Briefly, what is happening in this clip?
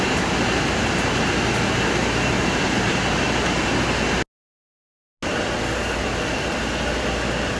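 Steady running noise with a low hum inside an Amtrak Coast Starlight passenger coach car.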